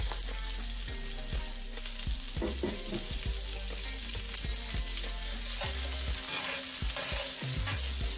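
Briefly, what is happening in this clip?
Okra and onion sizzling in hot oil in a cast-iron skillet, a steady frying hiss broken by a few sharp clicks.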